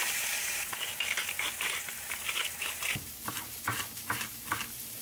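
Pork chop sizzling in an oiled cast-iron skillet, a steady hiss. About two and a half seconds in, a knife chops a pepper on a wooden cutting board, about four sharp cuts a second, over a fainter sizzle.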